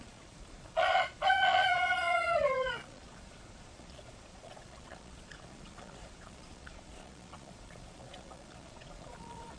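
A rooster crowing once, a little over half a second in: a short opening note, then a longer loud call that falls in pitch at its end. Faint scattered clicks follow.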